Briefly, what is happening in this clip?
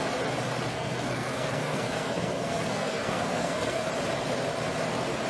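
Diesel engines of two farm tractors running steadily under load as they pull against each other on a chain in a tug-of-war.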